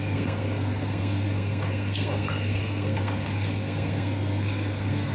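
A steady low hum throughout, with a few faint soft clicks from fingers mixing rice and chutney on a banana leaf.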